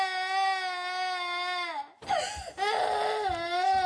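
A young girl crying in two long, sustained wails. The first breaks off about two seconds in, and the second follows after a brief gasp.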